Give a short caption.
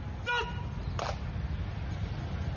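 Low steady outdoor rumble.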